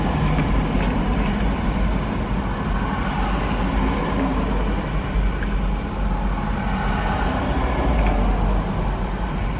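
Steady low hum of an idling vehicle engine, heard from inside a van's cab.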